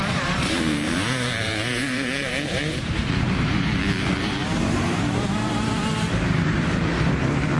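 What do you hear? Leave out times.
Motocross dirt bike engines revving up and dropping back in quick, repeated sweeps as the riders work the throttle. At times two bikes are heard together.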